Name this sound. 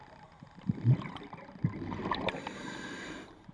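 underwater bubbles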